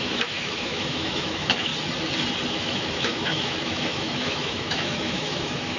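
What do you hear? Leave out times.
Shrimp sizzling in oil in a nonstick frying pan while a spatula stirs and scrapes them around, with frequent short clicks and taps of the spatula against the pan.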